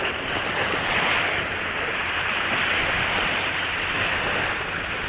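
Gentle sea surf washing over sandy shallows: a steady hiss of water.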